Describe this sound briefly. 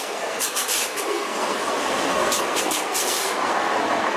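Bombardier Talent BR 643 diesel multiple unit passing close by at speed: a loud steady rolling rush.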